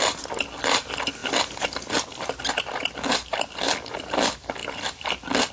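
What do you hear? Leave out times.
Close-miked chewing of Vietnamese fresh spring rolls (gỏi cuốn) and raw vegetables.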